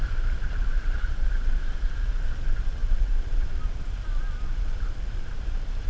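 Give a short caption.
Sailboat moving under sail through open water: a steady rush of water along the hull and wake, with wind buffeting the microphone.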